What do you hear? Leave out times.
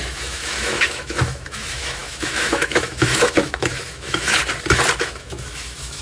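Hands squishing and pressing a glossy slime, a dense run of sticky crackles and small pops.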